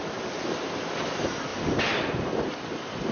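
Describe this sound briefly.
Wind buffeting the microphone: a loud, steady rushing noise with a couple of brief stronger gusts.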